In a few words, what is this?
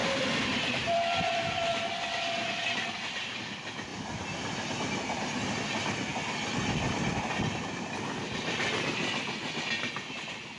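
passenger train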